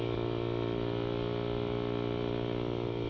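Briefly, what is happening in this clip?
Suzuki Satria FU 150's carburetted single-cylinder four-stroke engine running at steady high revs under way, through a loud open (brong) aftermarket exhaust.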